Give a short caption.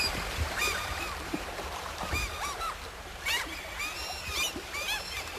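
A group of gulls calling: many short, overlapping cries that rise and fall in pitch, over the steady rush of a shallow, fast river.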